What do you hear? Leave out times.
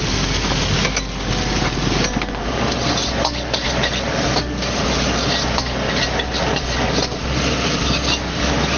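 Rice frying in a wok, sizzling, with a metal ladle scraping and knocking against the wok many times as it is stirred and tossed.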